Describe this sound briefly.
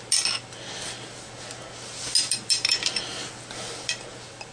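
Hand tools clinking and clattering as pliers and a wrench are handled and set down.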